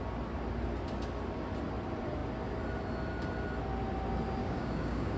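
Steady hum of a Taipei Metro C371 train standing at an underground platform with its doors open, with two faint short tones midway, a higher one followed by a lower one.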